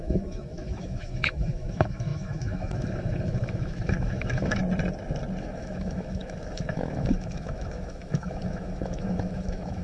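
Underwater noise through an action camera's housing: a steady low hum with scattered sharp clicks and knocks as a speared fish struggles on the spear shaft and line just after a speargun shot.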